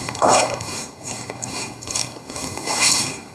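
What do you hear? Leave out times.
Metal spoon scraping and clinking against a stainless steel mixing bowl, stirring dry spice powders and curd into a paste.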